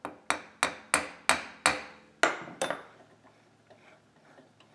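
A small hammer tapping a chainsaw cylinder clamped in a mini lathe: about nine sharp, ringing taps, some harder than others, that stop about three seconds in. The taps nudge the cylinder true while it is checked with a dial indicator.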